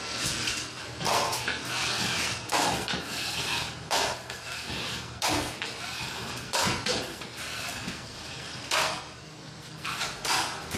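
Metal drywall knife scraping joint compound along paper tape in a wall-to-ceiling corner, in sharp repeated strokes about one every second and a half.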